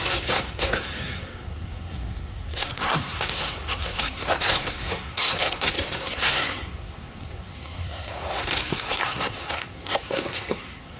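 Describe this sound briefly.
Crinkling and rustling from hands in disposable plastic gloves handling a paper towel, with small scrapes, in irregular bursts separated by short pauses.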